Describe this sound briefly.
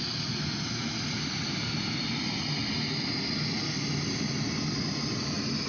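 Gas burner firing into a small homemade metal-melting furnace, a steady, even rushing noise with no let-up, as it heats the crucible to melt aluminium.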